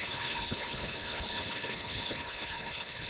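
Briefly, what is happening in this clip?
Passenger train coach rolling slowly through a mountain ghat section, its steel wheels squealing against the rails in a steady high whine over the rumble of the carriage.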